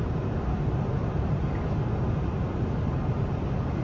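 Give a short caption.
Steady cabin noise of a Boeing 777-300ER airliner.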